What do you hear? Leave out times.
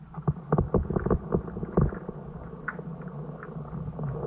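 Muffled handling noise: irregular dull knocks and rubbing over a low rumble, with nothing heard above the midrange.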